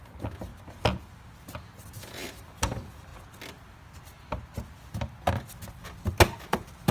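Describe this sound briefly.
Irregular knocks and clacks of hard objects being handled.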